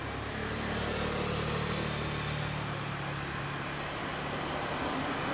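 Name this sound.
vehicle engine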